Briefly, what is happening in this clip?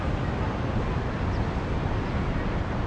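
Midtown Manhattan street traffic heard from eleven storeys up: a steady, even rumble of engines and tyres, with light wind.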